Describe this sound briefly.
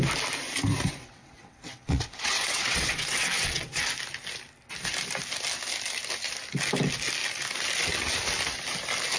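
Packaging being rustled and crinkled as items are unwrapped and lifted out of a box, with a few soft knocks of handling.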